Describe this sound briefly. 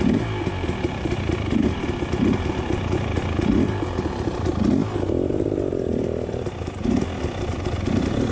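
Dirt bike engine running loud, its revs rising and falling again and again.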